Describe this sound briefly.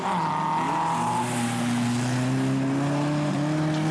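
Two bilcross race cars, a VW Beetle and a white saloon, running hard at full throttle, engine pitch climbing and dropping several times at gear changes, with tyres sliding on loose gravel.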